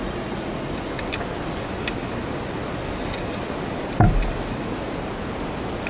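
Underwater ambience through a camera housing: a steady low hiss with a few faint, sharp clicks scattered through it. About two-thirds of the way in comes a single loud, short knock with a deep thud to it.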